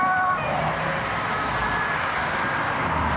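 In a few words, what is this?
ambulance siren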